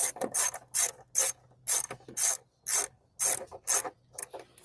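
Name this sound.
ratchet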